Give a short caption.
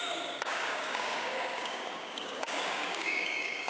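Badminton rally on a wooden indoor court: sharp racket hits on the shuttlecock and footfalls and thuds on the floor, in an echoing sports hall with voices talking throughout.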